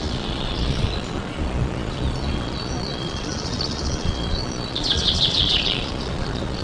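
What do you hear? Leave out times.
Bald eagle calling from the nest.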